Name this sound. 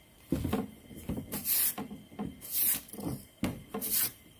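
scraping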